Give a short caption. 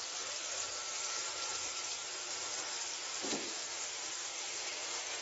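Pot of pork-rib and vegetable broth at a rolling boil, bubbling with a steady hiss.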